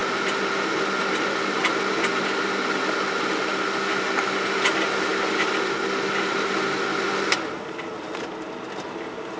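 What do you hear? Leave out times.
Off-road vehicle driving slowly over a rough forest dirt track, heard from inside the cab: a steady mechanical drone with a constant whine, plus body rattles and knocks.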